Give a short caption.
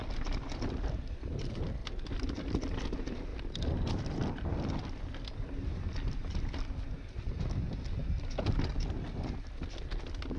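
Mountain bike riding fast over rock and dirt single track, with tyres rolling and the bike clattering over bumps in many sharp knocks and rattles, under steady wind noise on the microphone.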